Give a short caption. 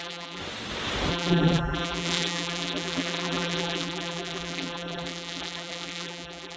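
Ocean waves crashing and surging against a rocky shore, with wind buffeting the microphone. Several surges come through.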